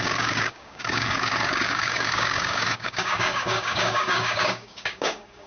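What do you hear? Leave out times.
Hand fret saw cutting a curved outline in an oak blank: a steady rasping of quick saw strokes, broken by a few short pauses.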